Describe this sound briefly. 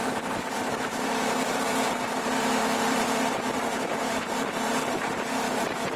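Small fishing boat's engine running at speed, a steady drone with a few even tones, over the rush of water churned up by the boat's wake.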